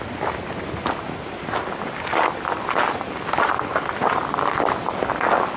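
Footsteps on a gravel driveway, a crunch with each step, faint at first and louder from about halfway through.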